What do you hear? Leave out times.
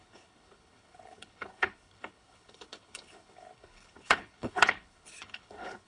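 Side cutters snipping and the hard plastic and metal parts of a Canon LP-E6 camera battery pack clicking and knocking as its cells are cut and pulled free.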